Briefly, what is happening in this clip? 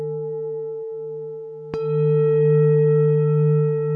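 Singing bowls ringing: a low, wavering hum under a steady higher tone.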